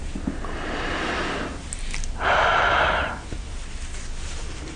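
Breath blown close into the microphone: a soft breath, then a louder, longer exhale about two and a half seconds in, as warm air is breathed onto the camera lens to fog it.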